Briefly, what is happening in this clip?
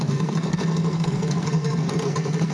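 Ensemble of mridangams played together in a continuous stream of fast strokes over a steady low tone.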